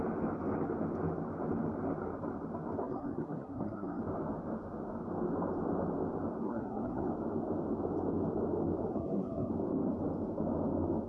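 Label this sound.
thunder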